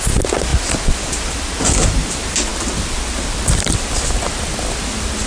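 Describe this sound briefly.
Handling noise from a camera being picked up and carried: scattered clicks and knocks.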